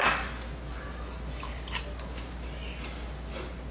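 Popcorn being handled in a small bowl: a short loud rustle right at the start, then faint light clicks and rustles as fingers pick through the pieces.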